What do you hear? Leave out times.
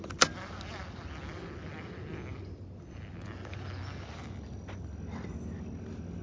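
A baitcasting rod and reel being handled and worked, faint overall.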